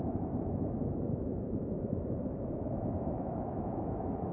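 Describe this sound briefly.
Snowstorm ambience: a steady, deep wind noise with no distinct gusts, even in level and with little high hiss.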